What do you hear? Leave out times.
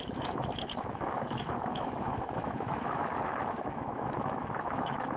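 Bicycle riding over a dirt singletrack trail: steady tyre noise on dirt mixed with wind across the microphone, swelling and easing, with a few sharp rattles from the bike.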